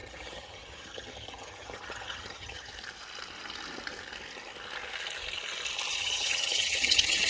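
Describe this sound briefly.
Shallow spring-fed stream trickling over sand and stones.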